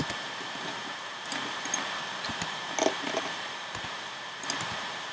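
Scattered mouse and keyboard clicks, about eight short taps spread irregularly, over a steady background hiss.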